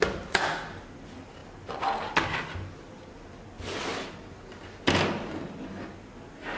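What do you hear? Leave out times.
Creality Ender 3D printer running a print, a steady mechanical hum with thin stepper-motor whines.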